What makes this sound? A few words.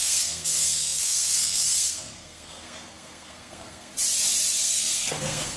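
forming machine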